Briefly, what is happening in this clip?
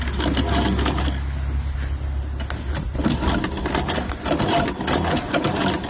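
Electric sewing machine stitching a zipper onto heavy rooftop-tent fabric.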